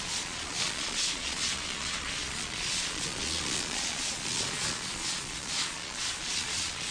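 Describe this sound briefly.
Chalkboard duster rubbing across a chalkboard in quick repeated strokes, a scrubbing hiss that swells with each stroke as the chalk is erased.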